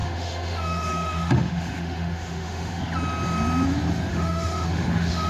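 Caterpillar 299D3 compact track loader's diesel engine running steadily while its backup alarm beeps: one longer tone about half a second in, then regular beeps about once a second from the middle on. A single sharp knock about a second in.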